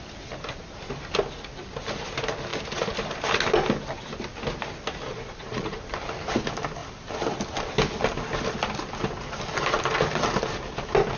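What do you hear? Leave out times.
Hands working a cardboard box insert and its string ties: scattered light taps, clicks and scrapes of cardboard.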